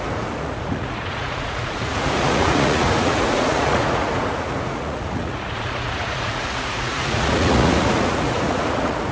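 Ocean waves washing in, a soft hiss that swells and fades every few seconds: a sleep sound of the kind a sunset-simulator alarm clock plays for falling asleep.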